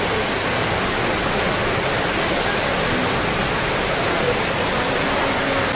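Heavy rain falling on a corrugated sheet roof and pouring off its edge in streams: a steady, even hiss.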